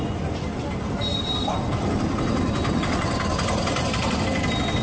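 Street traffic noise: a motor vehicle's engine running steadily, with a rapid light clicking over it from about two seconds in.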